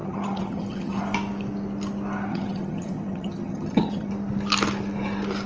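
Close-up chewing of crispy fried pork, with a few sharp clicks of cutlery on a plate about three and a half and four and a half seconds in, over a steady low hum.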